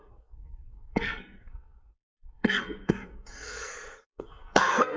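A man coughing, about five sharp coughs in three short bouts.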